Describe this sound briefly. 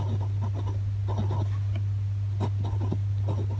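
Glass pen with a spiral-grooved glass nib scratching on paper in many short strokes as cursive words are written by hand, over a steady low hum.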